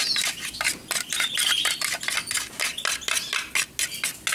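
Metal spoon stirring thick hand-feeding formula in a plastic tray, clicking and scraping against the tray about four or five times a second as the powder and water are mixed smooth.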